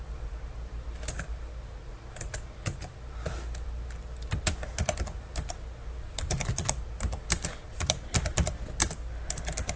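Computer keyboard being typed on: scattered keystroke clicks in short runs with pauses, coming faster in the second half, over a low steady hum.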